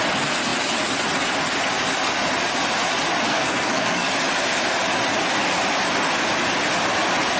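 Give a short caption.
ZZS SC1680 horizontal hammer mill crushing scrap steel paint buckets, with its feed and discharge conveyors running: a loud, steady, dense mechanical noise.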